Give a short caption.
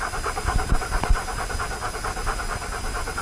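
German Shepherd Dog panting in a quick, even rhythm.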